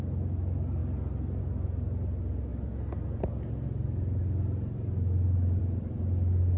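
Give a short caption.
Snack extruder production line machinery running: a steady low electric-motor hum and rumble that swells and eases.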